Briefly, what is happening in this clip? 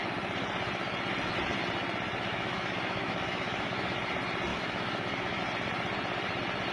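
A cement mixer's small stationary engine running steadily and loudly.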